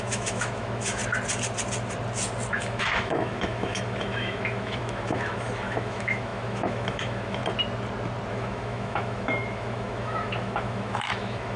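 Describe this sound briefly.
Kitchen clatter.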